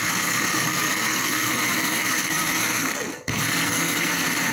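Lego Technic motor and gear train spinning a whisk in a glass of water, running with a steady fast whir. It cuts out for a moment about three and a half seconds in, starts again, and stops right at the end.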